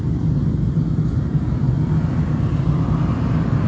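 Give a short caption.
A car passing on the nearby road.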